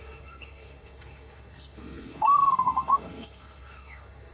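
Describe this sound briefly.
Zebra dove (perkutut) cooing.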